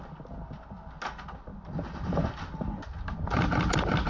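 Low rumble and small handling clicks, then near the end a single sharp crack: an airsoft rifle firing one shot.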